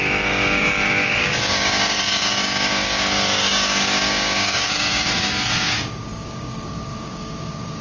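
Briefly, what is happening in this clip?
Cloth buffing wheel on an electric motor shaft polishing a metal juicer handle.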